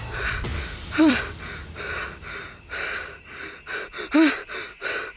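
A man panting hard and fast, out of breath from running, with three loud voiced gasps among the rapid breaths.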